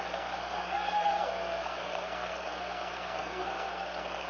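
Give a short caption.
A large crowd applauding and cheering steadily, with a few scattered shouts.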